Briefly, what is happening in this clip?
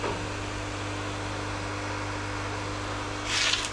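Steady low electrical hum.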